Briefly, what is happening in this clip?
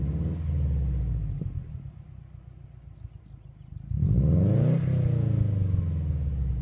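Subaru Forester flat-four engines through aftermarket exhausts.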